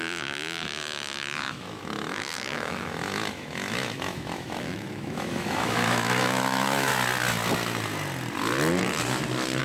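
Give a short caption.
Motocross bike engine revving hard around a dirt track, its pitch climbing and dropping again and again with throttle and gear changes, louder at moments as it passes closer.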